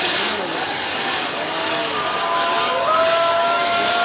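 Firework frame (kambam) burning: fountains of sparks give a loud, continuous hissing rush. From about halfway through, several shrill steady whistling tones sound over it.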